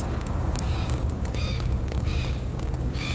Brussel, België - raindrops
This is the sounds of raindrops falling out of a rainpipe.
België - Belgique - Belgien, European Union, 25 March 2013